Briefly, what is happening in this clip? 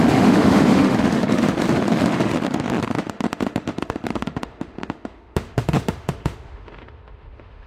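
Finale barrage of an aerial fireworks display: shells and comets firing and bursting in a dense, continuous run of overlapping bangs.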